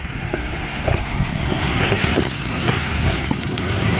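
Battery-powered Groove-N-Go ride-on toy scooter driving off, its small electric motor running and plastic wheels rolling over grass and dirt, growing steadily louder as it gets going, with a few light clicks and knocks.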